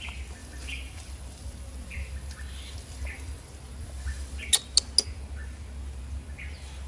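Short high chirping calls repeating about once or twice a second. About halfway through come three sharp clicks in quick succession, the loudest sounds here, over a steady low rumble.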